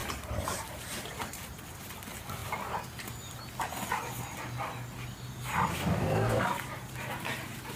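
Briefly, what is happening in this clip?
Two dogs playing close together, panting and sniffing, with scattered light clicks and scuffs.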